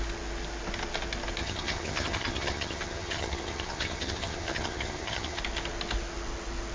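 Typing on a computer keyboard: runs of quick keystroke clicks as a line of text is entered, over a steady low hum. The keystrokes stop near the end.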